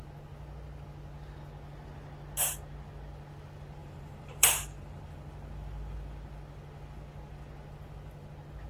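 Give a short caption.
A tugboat's engine hums steadily, heard from inside the wheelhouse.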